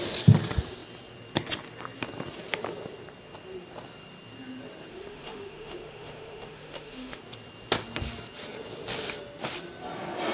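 Pencil scratching on paper, with paper rustling and scattered light clicks from handling the drawing, loudest at the start and again near the end.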